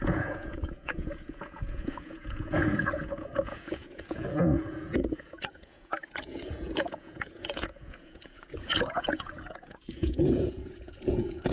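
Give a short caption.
Muffled underwater sound of water and gurgling bubbles, broken by many irregular clicks and knocks from handling a speared amberjack on the spear shaft, over a faint steady hum.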